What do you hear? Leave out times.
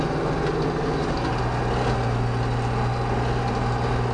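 Ursus 3502 tractor's diesel engine running under load while driving a mower over pruned branches. The engine note drops and rises several times as the load changes.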